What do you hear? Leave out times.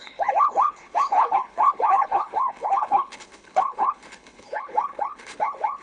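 Animal calls with a dog-like, yapping character.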